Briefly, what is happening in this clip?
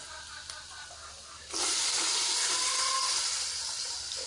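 Chopped onions sizzling and frying in oil in a steel pan, stirred with a wooden spatula.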